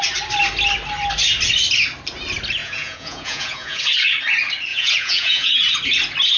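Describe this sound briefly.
Budgerigars chattering in a flock, a busy run of warbling chirps and squawks that comes and goes in bursts.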